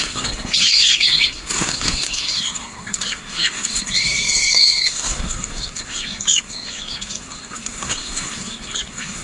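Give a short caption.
Brown-eared bulbuls and Japanese white-eyes calling over thinner, scattered chirping, with wing flaps.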